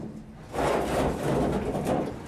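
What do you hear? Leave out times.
Steel front panel of a 1949 GMC pickup bed being tilted and worked down into place, giving an uneven run of scrapes and knocks against the bed.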